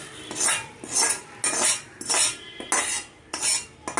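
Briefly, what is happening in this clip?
A metal spatula scraping and tapping roasted grated coconut out of a metal kadai onto a stainless steel plate.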